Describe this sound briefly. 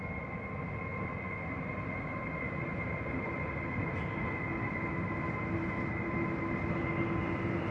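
Freight train approaching and passing close, its rumble growing steadily louder.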